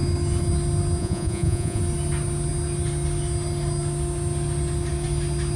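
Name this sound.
grinding machine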